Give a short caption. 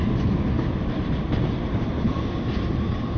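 Two-car Siemens S200 light rail train running past on street track.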